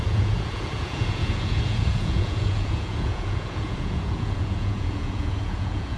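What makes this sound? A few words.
diesel locomotive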